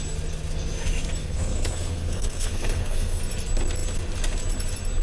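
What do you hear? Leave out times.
Cabin sound of a moving Modasa Zeus coach bus: a steady low engine and road drone with scattered sharp clicks and rattles from the bus body and fittings.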